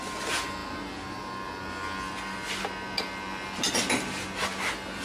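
A few sharp metallic clicks and clinks of a socket wrench being fitted to and turned on the air-conditioning compressor's mounting bolt, bunched about three and a half seconds in, over a faint steady hum.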